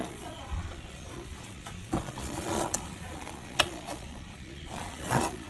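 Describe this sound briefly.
Scattered small clicks and handling noise of hands working a stripped wire into a plastic connector on a scooter's wiring.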